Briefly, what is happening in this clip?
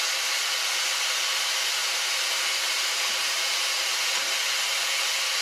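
Steam locomotive standing with steam hissing from it, a loud, unbroken hiss that holds at one level throughout.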